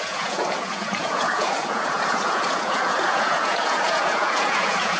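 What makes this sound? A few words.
ambient noise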